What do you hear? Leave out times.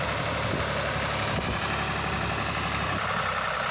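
Ditch Witch riding trencher's engine running steadily while the A420 backhoe's boom and bucket are worked on the hydraulics. The engine note deepens and eases several times as hydraulic load comes on and off, with a few short knocks.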